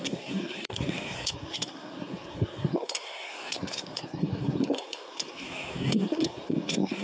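Hand-held Y-peeler shaving strips of skin off a pale green zucchini: repeated short scraping strokes with many light clicks.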